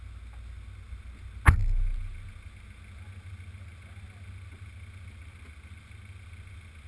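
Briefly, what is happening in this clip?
Škoda Octavia RS engine idling as a low steady rumble.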